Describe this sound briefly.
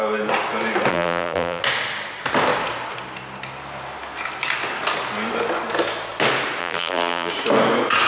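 Plastic retaining clips of an Opel Astra K rear door panel snapping loose as the panel is pulled off the door. There are a few sharp snaps.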